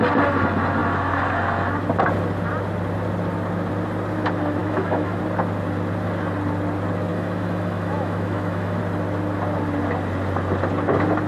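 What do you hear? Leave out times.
Backhoe loader's diesel engine running steadily, with clatters and knocks of rock as the bucket digs and dumps stone into a tractor trolley.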